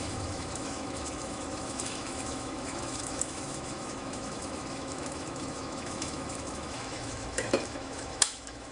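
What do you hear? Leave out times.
Stew simmering in a covered pan on a portable induction cooker: a steady bubbling hiss over a constant hum.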